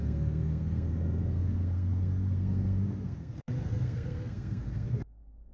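A small vehicle engine running steadily close by in traffic, under a steady hiss of rain and wet road. About four and a half seconds in it drops abruptly to quieter, muffled traffic sound.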